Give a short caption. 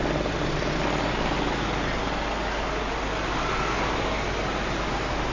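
Steady, even drone of road traffic, with no single vehicle standing out.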